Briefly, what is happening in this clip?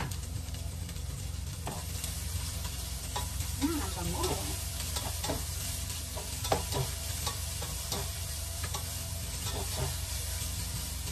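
Garlic and onion sizzling in hot oil in a stainless steel pan while a silicone spatula stirs them, with scattered scrapes and knocks against the pan over a steady low hum.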